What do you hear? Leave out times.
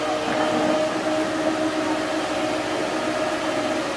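Komatsu PC160LC hydraulic excavator running, with its engine and hydraulics giving a steady whine that dips in pitch now and then. Several times there are short bursts of scraping and crunching as the bucket pushes and drops soil into the trench over a buried pipe.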